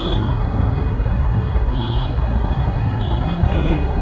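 Steady low rumble of a motorcycle being ridden through slow city traffic, heard from a camera mounted on the bike, with wind on the microphone. A few short, high beeps sound over it: one at the start, one about two seconds in, and a pair near the end.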